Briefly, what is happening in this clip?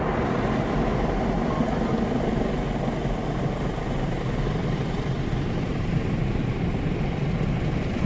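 Automatic car wash heard from inside the car: water jets and rotating brushes pounding over the body and glass, with the wash machinery rumbling, as a loud steady rush of noise.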